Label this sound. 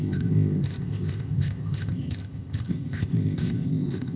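ratchet wrench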